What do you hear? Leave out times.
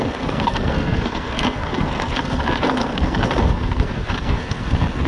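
Wind buffeting the microphone while a mountain bike rolls over a rocky dirt trail, its tyres crunching on loose stones and the frame rattling over bumps, with constant small knocks throughout.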